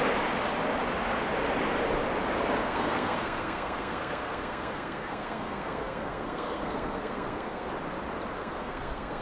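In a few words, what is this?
jet aircraft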